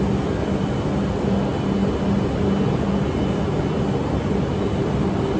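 Steady drone of an E5-series Shinkansen standing at the platform with its doors open: a continuous rush of noise with a low hum underneath.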